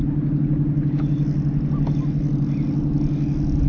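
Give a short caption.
Boat motor running steadily with an even, low hum and a rumble underneath.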